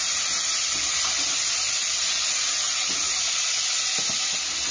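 Chopped collard stems sizzling steadily in hot oil as they are sautéed in a pot.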